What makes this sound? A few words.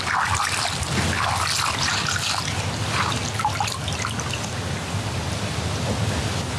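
water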